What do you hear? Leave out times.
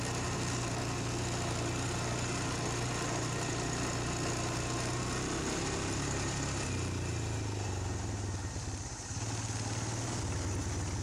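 A vehicle's engine running steadily with a low, even hum, as it moves along.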